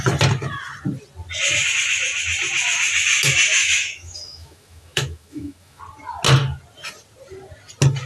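A steady hiss lasting about two and a half seconds, then several sharp knocks and clicks as a monitor power-supply circuit board is handled and set down on a wooden workbench. The loudest knock comes about two-thirds of the way through.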